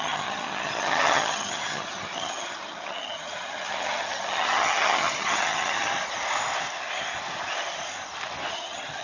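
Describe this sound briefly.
Tamiya Gravel Hound electric RC buggy driving laps on asphalt: the high motor whine and tyre hiss swell each time it passes close and fade as it pulls away, with the pitch of the whine rising and falling as the throttle changes.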